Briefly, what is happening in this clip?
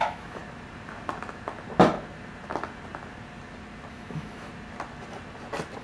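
Scattered light clicks and taps of plastic packaging being handled while a boxed diecast model airliner is opened.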